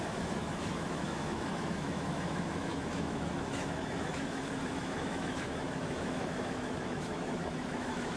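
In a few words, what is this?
diesel train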